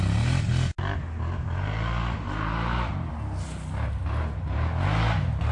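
ATV engine running under changing throttle, its pitch rising and falling as it revs up and eases off, with an instant drop-out about half a second in.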